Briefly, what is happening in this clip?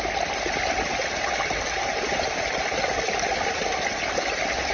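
Small muddy forest stream flowing down a gully: a steady rush and trickle of water.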